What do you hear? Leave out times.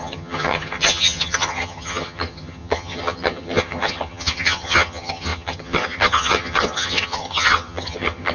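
Close-miked chewing of crisp breaded chicken wings, the coating crunching in many sharp, irregular bites with wet mouth sounds between.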